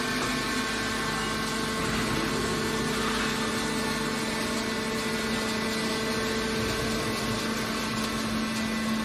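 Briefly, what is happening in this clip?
Hydraulic power unit of a waste steel baler running steadily, a constant hum with a low tone and its octave over machine noise.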